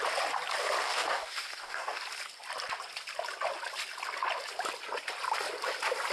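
Footsteps wading and splashing through a shallow, muddy stream, with many small irregular splashes over trickling water.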